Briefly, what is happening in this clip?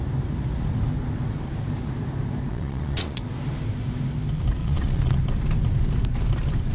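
Steady in-cabin road and engine noise of a Suzuki car driving through a road tunnel, a low rumble.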